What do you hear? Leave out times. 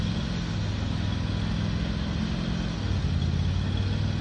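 Morbark Boxer 320 mini skid steer loader's engine running, its pitch stepping up and down as the bucket is lowered and the machine drives on its tracks.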